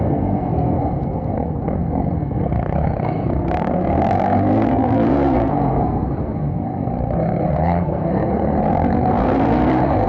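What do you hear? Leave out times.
Onboard motocross bike engine running hard, its pitch rising and falling as the rider accelerates and backs off.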